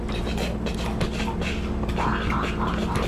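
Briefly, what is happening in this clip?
Rustling and light clattering of things being handled and people moving about.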